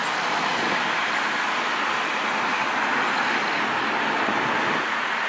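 Steady, even hiss of rain falling during a thunderstorm.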